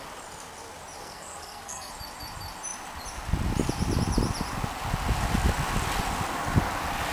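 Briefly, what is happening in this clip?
Road noise as cyclists ride past.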